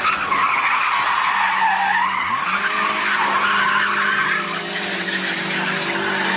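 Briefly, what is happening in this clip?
A car's tyres squealing as it skids sideways.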